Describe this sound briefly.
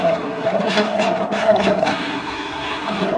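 A sliding paper trimmer scraping through a printed sticker sheet.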